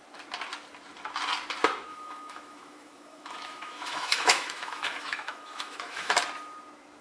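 Hand rustling through the fronds of a potted button fern in two spells, with three sharp clicks or knocks.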